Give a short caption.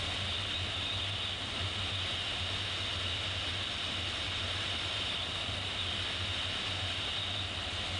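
Steady rush of airflow over a camera on the tail of a PIK-20 sailplane in gliding flight, with a low hum beneath: wind noise on the microphone, with no engine running.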